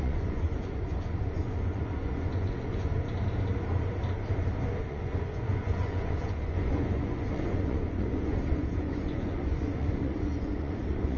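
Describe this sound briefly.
Steady low rumble inside an MTR Island Line M-Train car under way: wheels on rail and running gear heard from the passenger cabin.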